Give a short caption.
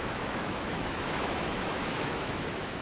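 Ocean surf breaking on a sandy beach.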